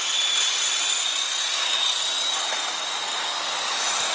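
Small electric coaxial RC helicopter flying: a steady high-pitched whine from its electric motors and twin rotors, wavering a little in pitch.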